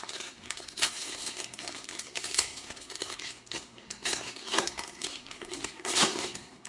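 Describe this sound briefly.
Foil wrapper of a Topps Stadium Club Chrome trading-card pack crinkling as it is handled and torn open by hand.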